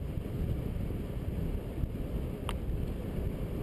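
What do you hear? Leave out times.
Wind buffeting a bike-mounted GoPro Hero's microphone at riding speed: a steady, loud low rumble.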